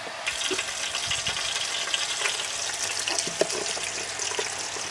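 Cooking sounds: a steady hiss with many small crackles, like liquid in a hot pot, starting suddenly about half a second in, with a few light knocks.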